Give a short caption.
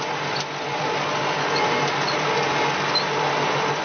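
Massey Ferguson 168 tractor's four-cylinder Perkins diesel running steadily under load, heard from the driver's seat, while it pulls a working small-square hay baler, with light mechanical clatter over the engine note.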